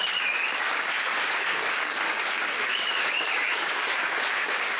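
Theatre audience clapping steadily, with two short high whistles from the crowd, one at the start and one about three seconds in.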